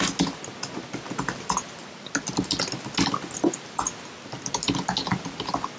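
Typing on a computer keyboard: bursts of quick, irregular keystrokes with short pauses between them.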